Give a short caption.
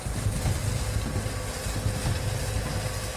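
John Deere combine harvester running steadily while harvesting soybeans: a low engine drone under the hiss and clatter of the threshing works and the chaff spreader.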